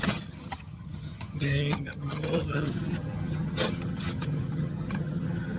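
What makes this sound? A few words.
car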